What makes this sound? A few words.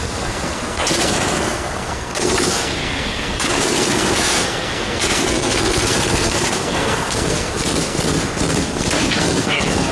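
machine gun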